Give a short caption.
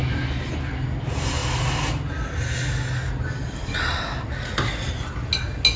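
A woman's sniffing and sharp, gasping breaths through the mouth as she reacts to the burn of very spicy ramen.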